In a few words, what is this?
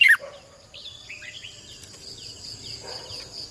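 bulbul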